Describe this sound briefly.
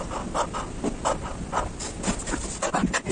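A man breathing hard and panting in quick, irregular puffs from the strain of a long bodyweight workout on a pull-up bar, mixed with many short clicks and knocks.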